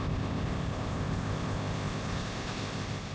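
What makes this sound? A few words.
waterfall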